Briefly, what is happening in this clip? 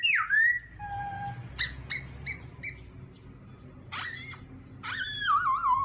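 Khướu mun laughingthrush singing a string of loud whistled phrases. The phrases are made of sliding notes, with runs of quickly repeated notes and short pauses between them.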